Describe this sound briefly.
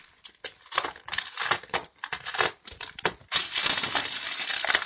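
Gift-wrap paper, foil and plastic packaging crinkling in dense, irregular bursts as a West Highland terrier noses and paws through it.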